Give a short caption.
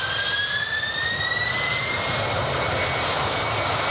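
Boeing 747-400's four jet engines spooling up for takeoff.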